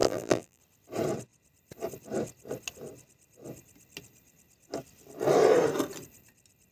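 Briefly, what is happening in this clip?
Camp gear being handled on a folding table: a string of knocks, rubs and clicks as a remote-canister gas stove and a plastic cutting board are set down and a gas canister is fitted to the stove's hose.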